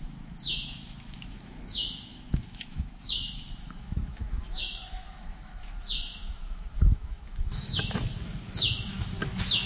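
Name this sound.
bird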